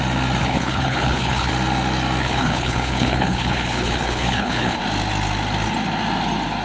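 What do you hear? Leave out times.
Swaraj 843 XM tractor's three-cylinder diesel engine running steadily under load as the tractor climbs a sandy slope.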